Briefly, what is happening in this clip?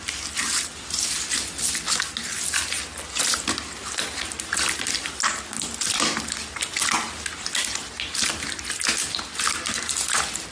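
Hands pressing, squeezing and stretching a clear purple slime packed with small beads, making dense, irregular crackling and popping clicks.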